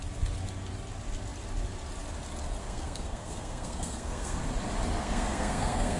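An SUV driving past close by, its tyre and engine noise swelling over the last couple of seconds. Throughout, there is a steady low rumble underneath.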